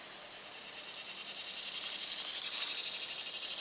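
A high, shrill buzzing of insects in the surrounding grass and trees, swelling steadily louder over the seconds.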